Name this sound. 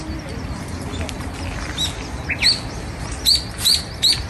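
bird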